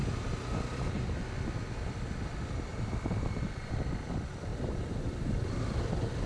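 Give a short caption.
Wind buffeting the microphone on a moving motorcycle, with the Zontes X1 350's single-cylinder engine running steadily underneath.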